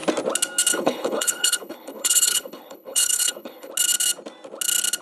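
Dot-matrix printer printing: the print head shuttles across the page in short buzzing passes, each starting with a rising motor whine, about six passes less than a second apart.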